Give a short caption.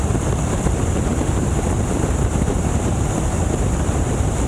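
Boeing Stearman biplane in steady flight, heard from the open cockpit: its radial engine running evenly under a constant rush of wind on the microphone.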